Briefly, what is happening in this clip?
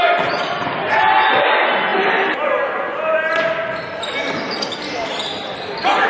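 Indoor men's volleyball rally sounds echoing in a large gym: the ball being struck on serves, sets and spikes and landing on the hardwood court, amid players' shouts and spectators' voices.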